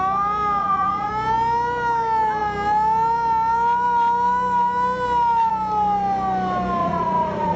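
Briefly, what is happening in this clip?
Fire truck siren wailing.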